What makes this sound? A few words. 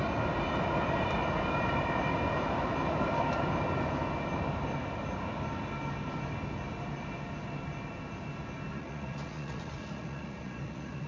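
light rail train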